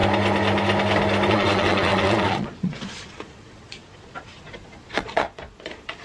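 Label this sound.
sewing machine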